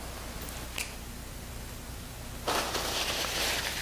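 A single sharp knock about a second in, then a paper napkin being crushed and crumpled in the hand, rustling near the end.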